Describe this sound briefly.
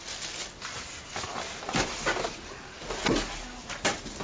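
Styrofoam packing and a plastic-wrapped appliance being handled during unboxing: a few short knocks and rubbing sounds.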